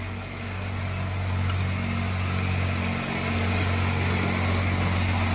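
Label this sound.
hum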